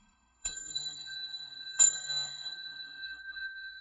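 A small Buddhist ritual bell struck twice, about a second and a half apart; the second strike is louder, and the high ring dies away slowly. A short dull knock comes just before the first strike.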